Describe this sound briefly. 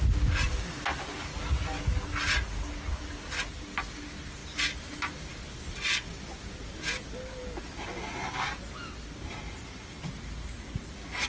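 Plastic spreader scraping body filler across a painted panel.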